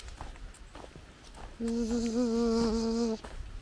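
A person hums one steady, held note for about a second and a half, starting about halfway through.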